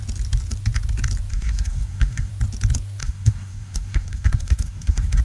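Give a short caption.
Computer keyboard typing: quick, irregular key clicks over a low steady hum.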